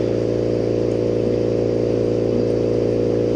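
Steady mechanical hum of a motor running in the workshop, a drone of several even tones that holds unchanged.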